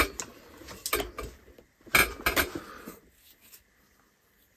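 Steel hand tools clinking and clattering against each other and the compressor, a few sharp metallic clinks over the first three seconds.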